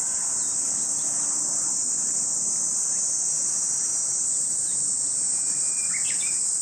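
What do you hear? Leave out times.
A steady, high-pitched insect chorus.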